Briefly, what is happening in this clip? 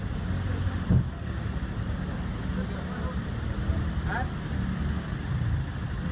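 Street noise dominated by a steady low rumble of a nearby car engine and traffic, with faint voices in the background.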